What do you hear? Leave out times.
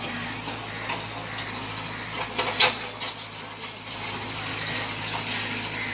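Excavator engine running steadily while it tears down a brick building, with repeated crashes and clatter of falling brick and rubble.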